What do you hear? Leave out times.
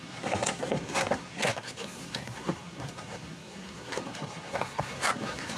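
Cardboard box and foam packing scraping, rustling and knocking irregularly as a boxed battery charger is worked loose and lifted out by hand, over a faint steady low hum.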